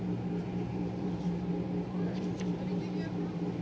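Electric blower fan inflating a bouncy inflatable arch, running with a steady hum.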